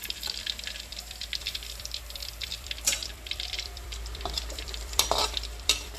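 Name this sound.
frying food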